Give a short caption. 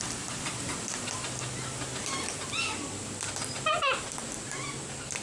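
Sulphur-crested cockatoo cracking seed from a hand with its beak: a run of sharp, irregular clicks.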